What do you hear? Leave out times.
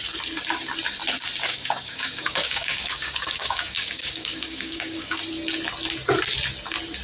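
Dried yellowstripe scad frying in shallow oil in a wok: a steady sizzle with many small crackles and pops of spattering oil.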